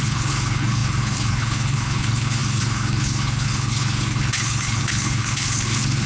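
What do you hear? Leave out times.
Firefighting crawler rig's engine running steadily at a constant speed, pumping water out through a hose.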